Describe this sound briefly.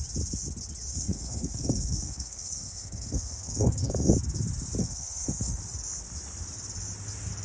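A steady, high insect chorus of crickets or cicadas chirring.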